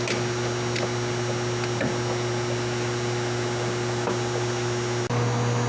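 Steady electrical hum, with a few faint clicks as the clutch hydraulic master cylinder and its line are handled and pulled free. The hum changes slightly near the end.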